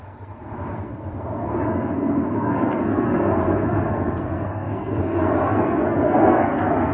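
Engine noise of something passing by swells for several seconds and fades near the end, with a few faint light clicks over it.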